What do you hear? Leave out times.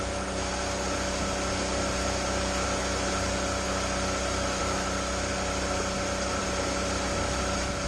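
Tohatsu MFS50 four-stroke outboard motor running steadily at cruising speed, with water rushing and splashing against the hull.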